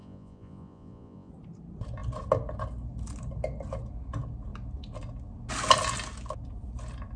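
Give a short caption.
Chef's knife mincing garlic on a wooden cutting board.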